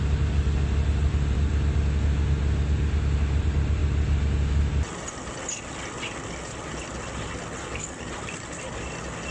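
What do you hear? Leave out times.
Boat engine running steadily under the splash of water.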